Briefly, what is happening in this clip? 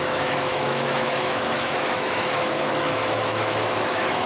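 Steady mechanical whir with a constant hum and a faint high tone, unchanged in level throughout.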